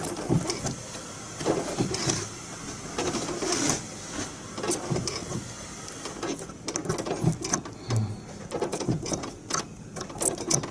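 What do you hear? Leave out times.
Metal key being pressed and worked into a transparent practice lock's keyway that is packed with chewing gum: irregular small clicks and scraping of the key against the brass cylinder as the gum is forced in to push the pins up.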